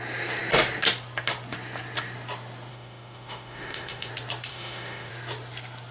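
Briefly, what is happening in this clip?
Sharp small plastic clicks as parts are snapped onto the switches of a snowblower chute joystick's circuit board.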